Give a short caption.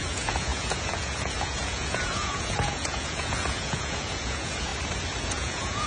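Steady light rain with many scattered sharp drips and taps, and a few short chirps.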